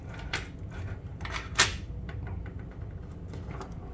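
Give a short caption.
Scattered small metallic clicks and taps as a stainless steel watch band and its loose pins are handled and set down on a wooden tabletop.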